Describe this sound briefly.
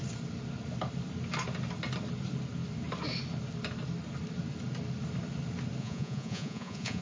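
Scattered small clicks and light taps of pliers and metal parts being handled on a mower engine as its linkage and fuel tank are refitted, over a steady low hum.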